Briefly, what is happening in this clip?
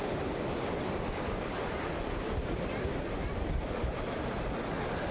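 Rough sea surf breaking continuously on a sandy shore, mixed with strong wind buffeting the microphone.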